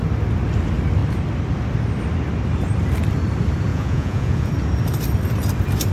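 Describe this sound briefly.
Steady city road-traffic rumble.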